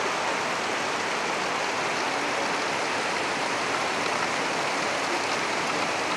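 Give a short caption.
Heavy rain pouring down steadily, a dense, even hiss of water that neither builds nor eases.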